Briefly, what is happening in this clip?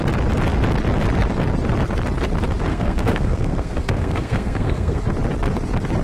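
Wind rushing across the microphone over the steady rumble of a moving passenger train's coaches, heard from on board, with scattered clicks and rattles.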